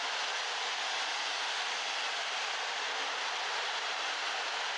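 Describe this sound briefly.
TLK passenger train's coaches passing close by at speed: a loud, steady rushing noise of wheels on rails and air.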